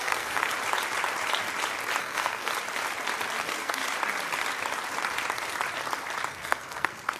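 Audience applauding, dense clapping that thins out and fades near the end.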